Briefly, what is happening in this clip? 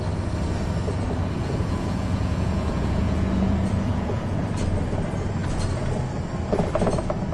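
Interior sound of a NABI 40-SFW transit bus, its rear-mounted Caterpillar C13 ACERT diesel and ZF Ecomat automatic transmission heard from the back seat: a steady loud drone that swells and falls off a few times, with a few sharp clicks and knocks.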